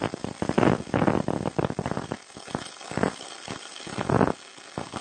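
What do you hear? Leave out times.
MIG welding arc from a YesWelder MIG 250 Pro crackling as it lays a bead in the V-groove between two 10 mm steel plates.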